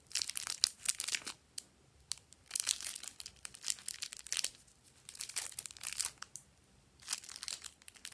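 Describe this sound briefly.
Plastic wrapping crinkling and tearing in repeated short bursts as small packets of slime add-ins are opened by hand.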